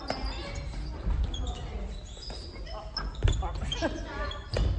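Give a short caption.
Badminton rally in a reverberant sports hall: sharp racket hits on the shuttlecock and footfalls on the wooden court floor, with players' voices calling out now and then.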